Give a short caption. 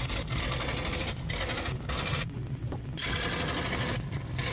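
Scroll saw cutting plywood along curved layout lines, with a few brief pauses.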